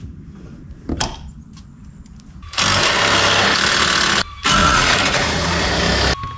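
A thunk, then the camper trailer's scissor stabilizer jacks being wound up: two steady mechanical runs of about a second and a half each, starting and stopping sharply, as the trailer is made ready for towing.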